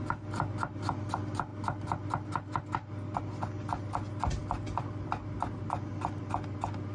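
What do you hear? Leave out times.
Chef's knife chopping garlic on a wooden cutting board.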